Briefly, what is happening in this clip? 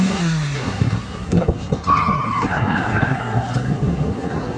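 ZAZ Tavria hatchback with a 1.6 engine, on slick tyres, driven hard through an autoslalom: the engine revs climb and drop again and again as it accelerates and brakes between the cones, with tyres squealing in several of the turns.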